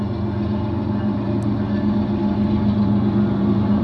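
BNSF freight train's diesel-electric locomotives running as they approach, a steady low engine drone that grows gradually louder.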